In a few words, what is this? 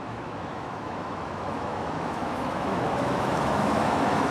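dog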